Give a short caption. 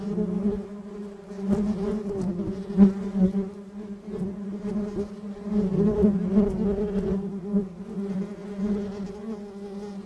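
Honeybee colony buzzing: many bees humming together in a steady low drone that swells and fades, with occasional brief ticks.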